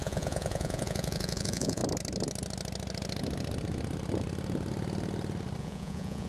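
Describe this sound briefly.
Engines of heavy touring motorcycles running at low speed, a steady low rumble.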